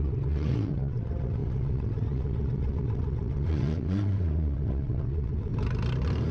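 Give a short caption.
A 2005 Chrysler Town and Country minivan's V6 engine running, heard from inside the gutted cabin.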